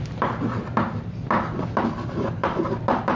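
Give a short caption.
Chalk writing on a blackboard.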